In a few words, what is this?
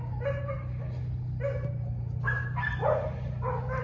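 dog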